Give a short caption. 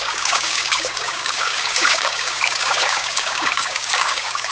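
Shallow stream water trickling steadily, with frequent small splashes and sloshes as hands scoop and work in it.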